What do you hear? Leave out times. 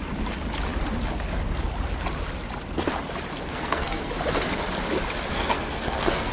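Wind buffeting the microphone with a low rumble, over the wash of small waves against a rocky shore, with scattered light clicks throughout.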